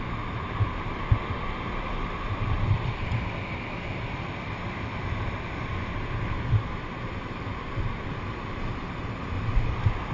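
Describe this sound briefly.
Creek water rushing steadily over rocks.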